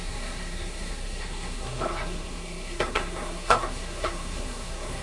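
Car-carrier tractor's engine idling steadily, with a few short sharp knocks in the middle, the loudest about four seconds in.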